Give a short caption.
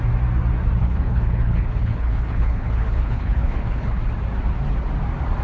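Steady low rumble and hiss of outdoor street noise, like nearby traffic.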